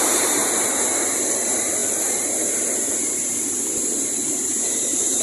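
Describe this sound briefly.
Waterfall cascade.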